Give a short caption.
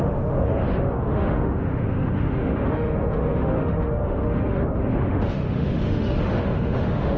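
Royal Enfield Classic 350's single-cylinder engine running on the move, buried under heavy wind buffeting on the microphone.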